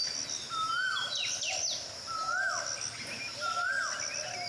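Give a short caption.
Tickell's blue flycatcher calling.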